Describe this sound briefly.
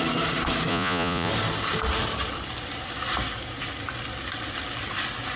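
Food sizzling in a frying pan as it is stirred, with a steady hiss and several sharp taps of a utensil against the pan.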